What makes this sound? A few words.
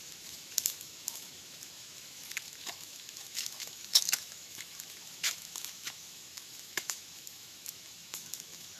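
clicks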